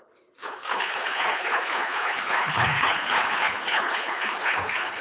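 Audience applauding, the clapping breaking out about half a second in and holding steady.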